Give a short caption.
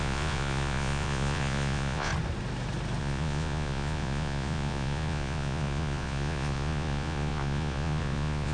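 Vehicle engine running steadily, heard from inside the cabin while driving an off-road track, with scattered knocks and rattles.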